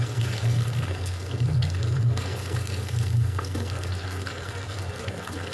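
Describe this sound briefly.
Batter-topped tofu fritters deep-frying in hot oil in a pan: steady sizzling and crackling with scattered sharp pops, as the pieces are turned over with metal tongs.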